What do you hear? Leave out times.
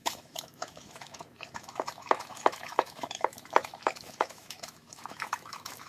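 A bulldog eating a meal of rice, cabbage and chicken from a bowl.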